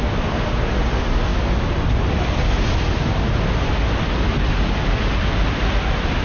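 Wind buffeting the microphone as a steady low rumble, over a constant wash of city street and traffic noise.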